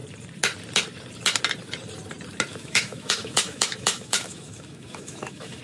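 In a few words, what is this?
knife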